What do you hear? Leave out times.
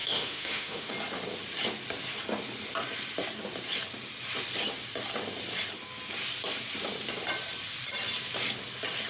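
Boiled peas and mushrooms frying in oily masala in a metal kadhai, sizzling steadily, while a metal spatula stirs them continuously, scraping and clicking against the pan many times.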